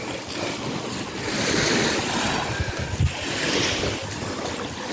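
Small waves lapping and washing up on a sandy shore, swelling in washes about two seconds apart, with wind on the microphone. A short low thump comes a little past halfway.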